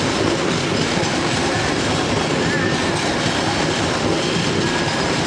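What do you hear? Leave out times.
Freight train of open-top wagons passing close by at speed: a steady, loud rumble and clatter of steel wheels on the rails that continues unbroken.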